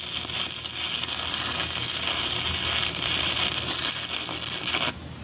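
Stick-welding arc crackling steadily as weld is burned into the worn splines of a hydraulic pump's input shaft. It cuts off abruptly near the end as the rod is pulled away.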